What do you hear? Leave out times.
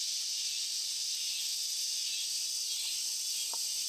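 Insect chorus.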